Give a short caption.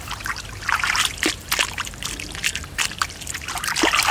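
Hands scooping and slapping wet mud in shallow water: quiet, irregular splashing, sloshing and trickling, with a few louder splashes spread through.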